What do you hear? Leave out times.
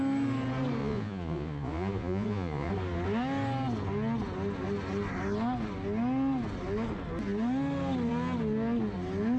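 A 2023 Ski-Doo Gen 5 snowmobile's two-stroke engine is being ridden hard through deep powder, revving up and down over and over.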